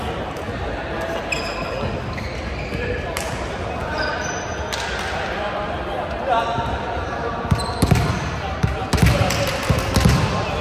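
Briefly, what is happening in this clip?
Volleyball being bounced and hit in a large sports hall.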